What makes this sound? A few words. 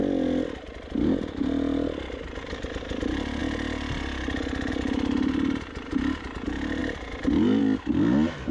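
motorcycle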